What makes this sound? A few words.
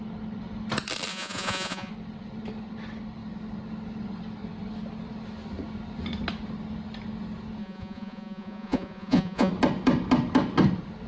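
hammer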